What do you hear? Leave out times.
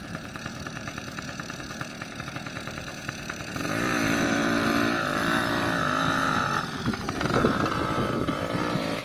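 Small dirt bike's engine, a Yamaha PW80, idling steadily.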